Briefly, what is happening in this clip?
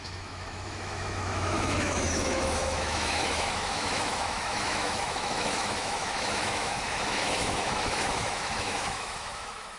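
A two-unit Z 50000 Francilien electric train passes at speed without stopping.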